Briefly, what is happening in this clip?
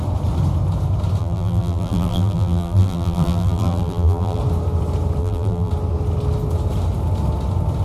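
Onboard sound of a Scania K230UB bus under way: the Scania DC09 9-litre engine gives a steady low rumble, and the ZF Ecomat 5-speed automatic gearbox whines in several slow rises in pitch, one after another. Light rattles and creaks come from the interior fittings.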